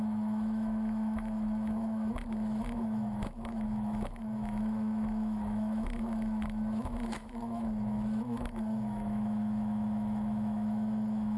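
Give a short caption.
Stand-up jet ski engine running hard at speed: a loud, steady buzzing note that wavers briefly a few times.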